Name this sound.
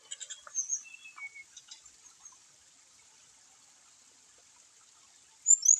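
flycatcher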